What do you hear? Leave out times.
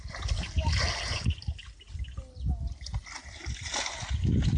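Water splashing and sloshing as a plastic bucket is dipped and scooped through a shallow muddy ditch.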